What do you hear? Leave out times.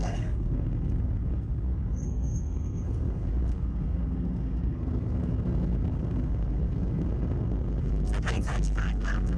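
Interior noise of a car being driven through town: a steady low rumble of engine and tyres on the road.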